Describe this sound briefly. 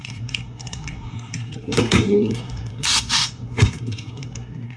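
Irregular clicks and taps of hands handling a small plastic toy robot while prying at its battery pull tab, over a steady low hum.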